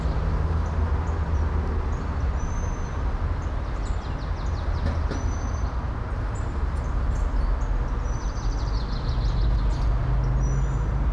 all the mornings of the ... - apr 12 2013 fri
Maribor, Slovenia, 12 April 2013, 07:21